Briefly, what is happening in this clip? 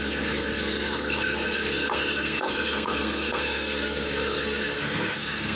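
A few light clicks and clinks from a whitewall tyre being worked onto a scooter wheel rim by hand.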